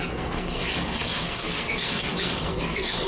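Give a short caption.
Star finches chirping and twittering in quick, overlapping calls.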